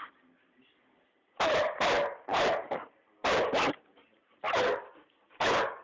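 Old English Sheepdog barking in an excited fit: seven loud, sharp barks in quick, uneven succession, starting about one and a half seconds in.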